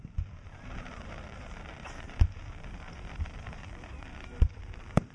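Aerial fireworks shells bursting: about six sharp booms at uneven spacing, the loudest about two and a half seconds in, over a steady background hiss.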